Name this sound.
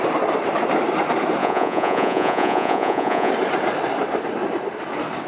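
train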